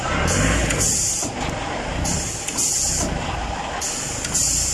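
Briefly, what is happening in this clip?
Automatic hose-cutting machine running.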